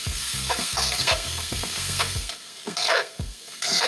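Chow mein noodles stir-frying in a hot wok with the sauce just added: a sizzle that thins out about halfway, broken by scraping strokes against the wok as the noodles are tossed, about one a second.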